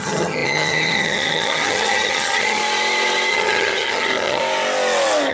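Fourth-generation Pontiac Firebird's V8 doing a burnout: from a low idle it jumps to high revs about half a second in, the pitch climbing and then holding, while the spinning rear tyres squeal steadily. The sound cuts off suddenly near the end.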